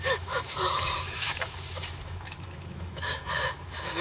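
A woman crying: short gasping sobs and breaths, the strongest near the start, over a low steady hum.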